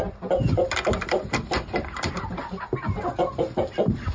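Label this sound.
chicken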